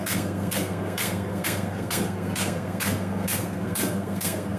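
Jump rope slapping the tile floor once per turn in a steady rhythm, about two slaps a second, over a low steady hum.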